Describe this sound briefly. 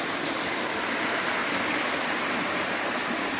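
Steady rush of a mountain stream running over rocks.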